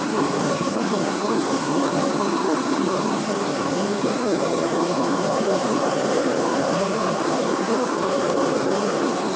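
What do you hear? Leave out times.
Rotary table of a Kuraki KBT-15DXA horizontal boring machine turning under power: a steady mechanical hum with a few faint steady tones.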